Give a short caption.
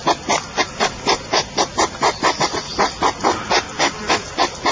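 Hedgehogs sniffing and chewing at a bowl of dog food.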